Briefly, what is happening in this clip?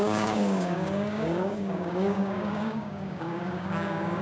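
Several small rallycross cars of the up-to-1600 cc class racing together, their engines revving up and down through gear changes with several engine notes overlapping.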